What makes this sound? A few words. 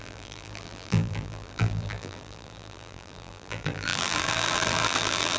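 cordless drill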